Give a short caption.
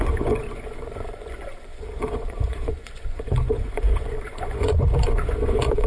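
Muffled water sloshing and rumbling heard underwater through a camera housing.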